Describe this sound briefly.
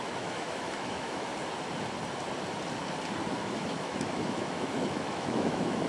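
Steady rush of river water flowing past the piers of a vented dam.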